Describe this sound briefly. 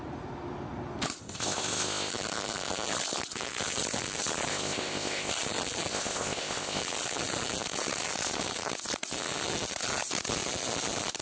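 Electric arc welder running a bead on a trailer's hitch coupler.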